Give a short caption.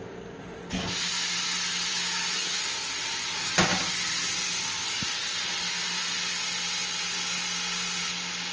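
Steady low hum of the railcar, broken by two sudden rushes of loud hiss.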